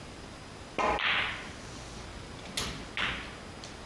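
Snooker shot: the cue tip strikes the cue ball about a second in, and a fifth of a second later the cue ball hits a red with a loud, ringing click. Two more clicks of balls knocking together follow near the end, the second louder, with a faint tick just after.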